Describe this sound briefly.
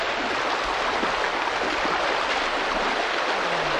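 Flowing water of a shallow river as a canoe is dragged upstream through it.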